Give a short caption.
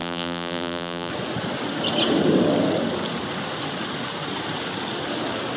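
Steady rushing background noise of a flowing river.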